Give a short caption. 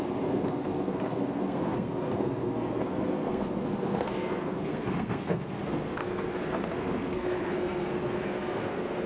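A high-speed passenger ferry's engines drone steadily, heard from inside the cabin over the rush of water along the hull.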